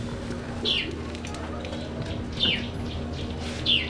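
A bird calling repeatedly: a short high chirp sliding downward in pitch, three times at uneven intervals, over a low steady hum.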